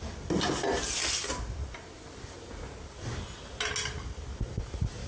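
Metal parts of a mitre saw stand being handled and unpacked: a burst of clinking and rustling plastic wrapping about half a second in, a shorter clatter near four seconds, then a few brief low knocks.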